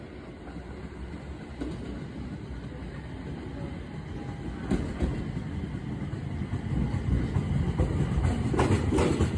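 JR local electric train pulling into the station, its running noise growing steadily louder as it nears. From about four and a half seconds in, its wheels click over rail joints, with the loudest clicks near the end as the cars pass close by.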